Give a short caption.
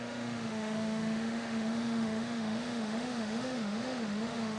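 Chevrolet diesel pickup's engine held at full throttle while pulling a weight-transfer sled.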